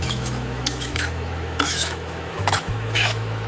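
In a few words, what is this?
ladle stirring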